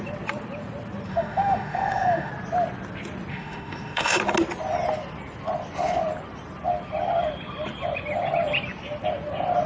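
An Armscor air rifle converted from CO2 to PCP fires once about four seconds in, a short sharp report. A bird's low calls repeat steadily in the background.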